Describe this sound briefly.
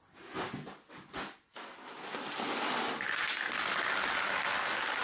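A few small stones clicking into a plastic tray.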